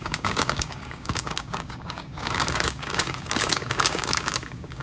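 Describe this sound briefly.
Plastic bag of shredded mozzarella crinkling and rustling in the hands as it is tipped and shaken over a bowl, with irregular crackles throughout.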